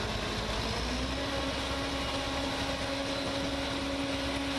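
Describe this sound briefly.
Diesel engines of an asphalt paver and a tipper truck running during road paving.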